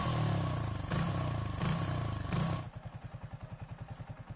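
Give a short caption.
Motorcycle engine running with a pulsing exhaust beat.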